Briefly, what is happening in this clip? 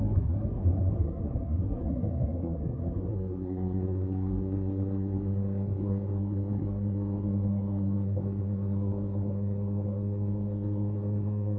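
Benelli 502C's 500 cc parallel-twin engine through its stock exhaust, heard onboard while riding at a steady road speed.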